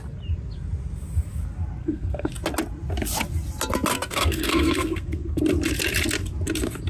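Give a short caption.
Orbeez water beads clicking and rattling against one another and a clear plastic box as they are scooped and poured, in several clusters of clatter. A steady low rumble lies underneath.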